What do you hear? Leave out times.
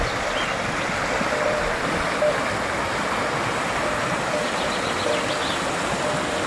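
Small mountain stream rushing steadily over rocks, with birds chirping now and then.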